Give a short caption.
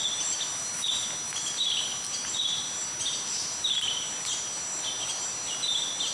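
Late-summer backyard chorus of crickets and birds.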